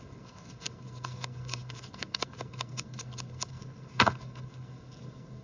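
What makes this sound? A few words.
paper crafting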